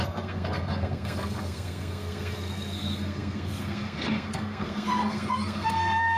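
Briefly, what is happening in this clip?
Hitachi hydraulic excavator's diesel engine running steadily under load while it loads earth into a steel dump-truck bed.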